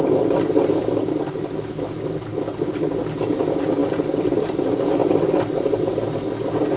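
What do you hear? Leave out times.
Melitta Look Therm Timer filter coffee machine brewing: water bubbling and gurgling as it boils through the heater.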